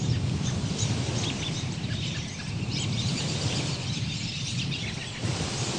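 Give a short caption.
Outdoor ambience: a low steady rumble with scattered small-bird chirps over it.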